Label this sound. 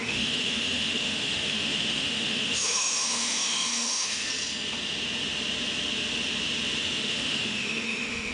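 table saw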